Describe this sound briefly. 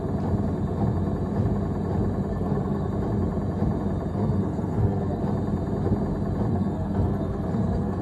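Gorenje UseLogic front-loading washing machine running a spin-only cycle: steady motor hum and drum rumble, with a few short knocks.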